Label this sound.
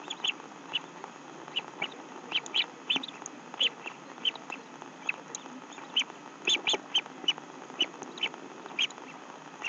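bird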